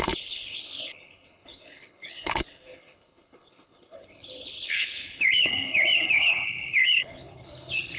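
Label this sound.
bird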